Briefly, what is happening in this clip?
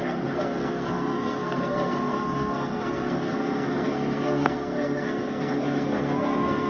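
Engine of a motor launch running steadily under way.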